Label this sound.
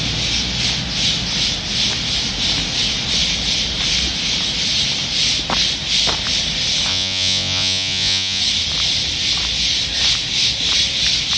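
footsteps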